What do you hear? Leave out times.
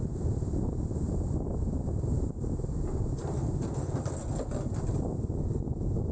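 Small motorcycle engine running under way, loud and steady.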